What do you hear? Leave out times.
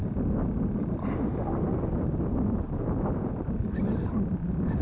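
Steady rumbling wind and water noise on an open-air camera microphone out on choppy sea from a small boat, rising and falling in level, with indistinct muffled voices.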